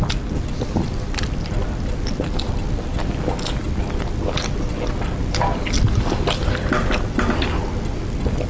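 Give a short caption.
Eating sounds: chewing and wet mouth clicks and smacks as rice and curry are eaten by hand, scattered irregularly throughout, over a faint steady hum.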